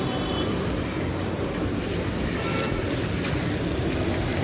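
Steady low outdoor rumble, without distinct events.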